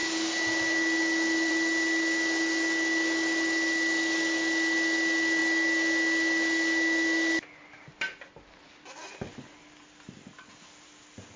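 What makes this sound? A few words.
fogger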